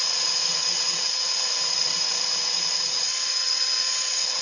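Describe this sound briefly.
Handheld rotary tool spinning a small wire brush wheel against a rusted steel vernier caliper, scrubbing off the rust with a steady high-pitched whine.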